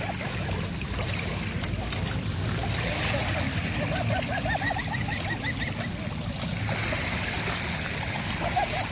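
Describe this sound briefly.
Shallow river water trickling and lapping over stones.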